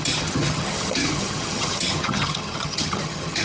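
A Meccano clock's foliot-and-verge escapement ticking faintly: the quarter-inch bolt teeth of the escape wheel catch and release on spring-clip pallets. There are four or five sharp ticks, about one a second.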